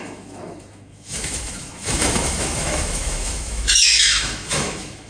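A parrot's wings flapping hard in flight, a dense whooshing rush of wingbeats that builds up and peaks in a sharp loud flap about four seconds in, then dies away.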